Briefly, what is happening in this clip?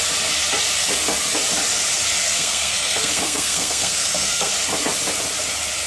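Chopped tomatoes going into hot oil with fried onions and whole spices in an aluminium pressure cooker.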